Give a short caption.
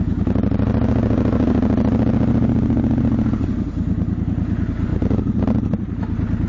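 Triumph Scrambler 1200 XC's 1200 cc parallel-twin engine running at low speed in slow traffic.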